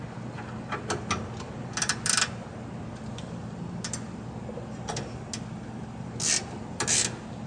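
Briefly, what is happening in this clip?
Hand ratchet clicking in short strokes while snugging down the bolts of a sway bar end link, with a few light metal clicks between strokes. A low steady hum runs underneath.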